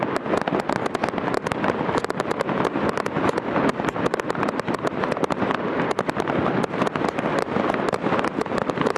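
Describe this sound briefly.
Large fireworks display: shells bursting in a rapid, continuous string of bangs and crackle.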